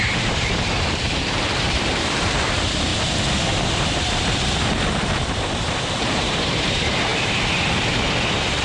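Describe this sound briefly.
Rental kart's Honda GX390 single-cylinder four-stroke engine running hard on track, its note rising and falling with the throttle, under heavy wind rush on the onboard microphone.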